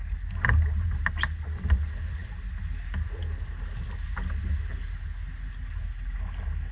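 A vintage hydroplane race boat drifting at the dock: a steady low rumble with a few sharp knocks and taps, the loudest about one and a half seconds in.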